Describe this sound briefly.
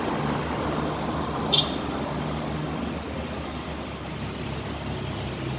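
Road traffic.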